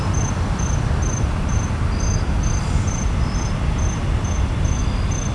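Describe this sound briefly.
Crickets chirping in an even rhythm over the steady low rumble of a long freight train of hopper and tank cars rolling past.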